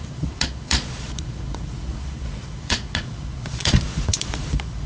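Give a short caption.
A kitten pawing at a plastic Sharpie marker on a wood-laminate floor: many irregular sharp clicks and taps.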